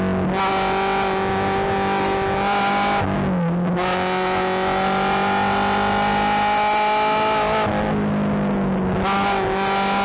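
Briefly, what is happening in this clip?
Subaru BRZ race car's 2.0-litre flat-four engine heard from inside the cabin at racing speed. The engine note climbs steadily under throttle and drops sharply at each gear change or lift, several times over.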